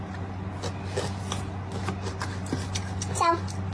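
Soccer jerseys being handled and laid out: soft fabric rustles and light taps over a steady low hum, with a brief vocal sound near the end.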